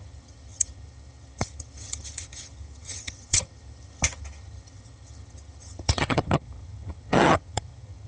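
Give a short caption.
Handling noise around a plastic tub: scattered clicks and knocks.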